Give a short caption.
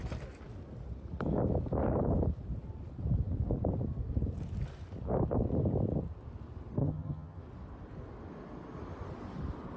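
Evening city-street ambience heard while walking on a sidewalk.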